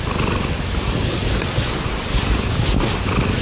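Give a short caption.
Domestic tabby cat purring faintly and steadily while being stroked, with a few faint clicks.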